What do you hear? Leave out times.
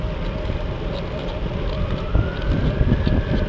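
A siren wailing.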